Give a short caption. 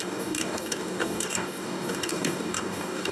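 A metal spanner clicking and clinking on the rusted bolts of an electric motor's mount as they are turned: a run of small, irregular metal ticks.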